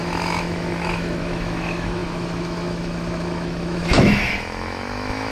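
Motorcycle engine idling steadily. About three and a half seconds in there is a loud rush as another motorcycle passes close by, and then the engine's pitch swings as the bike pulls away.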